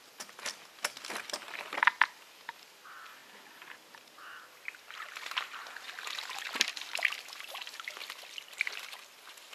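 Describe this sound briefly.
Small water splashes and trickling at the water's edge, with irregular clicks and rustles.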